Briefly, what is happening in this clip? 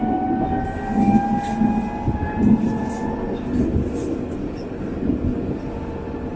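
Alstom Citadis 302 tram running, heard from just behind the driver's cab.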